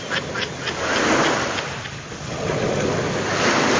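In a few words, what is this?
waves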